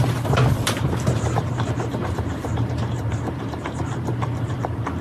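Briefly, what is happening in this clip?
A dog nosing and mouthing a Planet Dog Snoop treat-dispensing ball to get food out of it, making scattered light clicks and taps.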